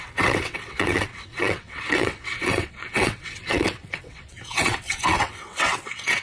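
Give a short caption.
Hard clear ice being bitten and chewed close to the microphone.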